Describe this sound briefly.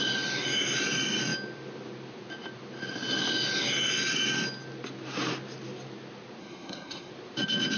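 Knife blade of CPM M4 steel drawn across a wet 600-grit DMT diamond sharpening plate.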